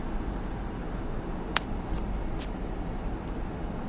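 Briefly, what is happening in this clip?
Steady low road noise inside a moving car's cabin, from tyres and engine while driving.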